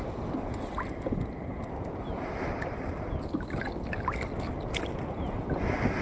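Steady low rumble of wind and water heard from a boat on the river, with a few faint short chirps.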